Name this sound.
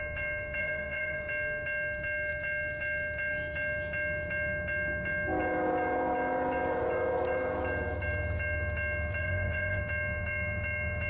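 train horn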